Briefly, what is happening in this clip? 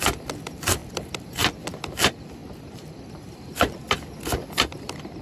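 A blade chopping on wood.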